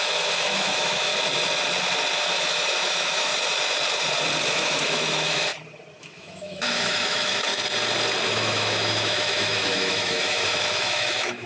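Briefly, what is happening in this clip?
Bench drill press running with a steady motor whine while a steel brake-caliper bracket is drilled.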